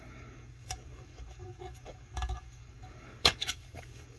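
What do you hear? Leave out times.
Scattered light taps, clicks and rustles of hands handling a tumbler and a vinyl decal.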